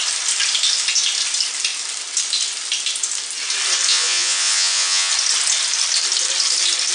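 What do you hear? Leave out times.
Potato latke batter sizzling and crackling as it fries in hot peanut oil at about 350°F. The sizzle swells louder a few times as each new portion of batter goes into the oil.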